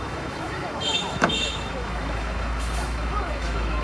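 Outdoor street noise: a steady low rumble with voices in the background, and a brief high-pitched squeal about a second in, cut by a sharp click.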